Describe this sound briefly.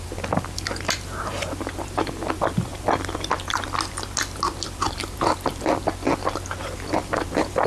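Close-miked chewing and slurping of saucy fried rice noodles, with a dense run of sharp wet mouth clicks throughout.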